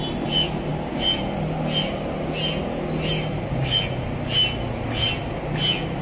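Manual air pump inflating the tube of an inflatable rubber boat through a hose: a short hiss of air with a thin whistling note on each stroke, about three strokes every two seconds.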